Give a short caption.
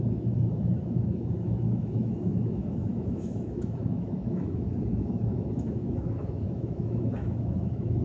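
Ryko Voyager II rollover car wash machinery heard from inside the car.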